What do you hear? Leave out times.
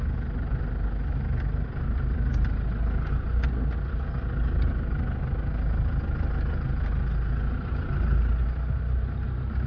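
Off-road vehicle's engine running at low trail speed with a steady low rumble, over a rough dirt trail, with a few short knocks and rattles from the bumpy ground.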